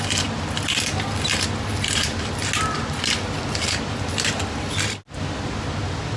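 Handheld pepper mill being twisted, cracking black peppercorns: a run of sharp, crunchy clicks that stops about five seconds in, followed by only a faint steady background.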